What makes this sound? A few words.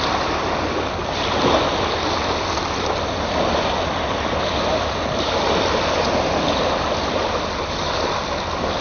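waves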